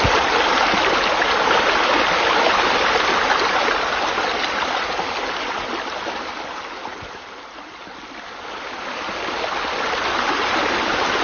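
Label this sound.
running water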